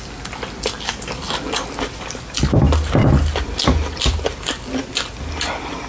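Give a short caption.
Close-miked chewing of smoked catfish and rice: a scatter of short wet mouth clicks and smacks.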